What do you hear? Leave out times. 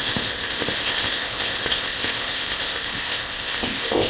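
Onions, tomatoes and green chillies sizzling steadily in hot oil in a non-stick pan, with faint light ticks as chopped green chillies are dropped in by hand.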